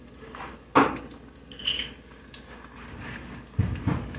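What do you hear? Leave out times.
Eggs frying in sesame oil in a pan, a faint steady sizzle, with scattered clinks and knocks of a utensil against the pan.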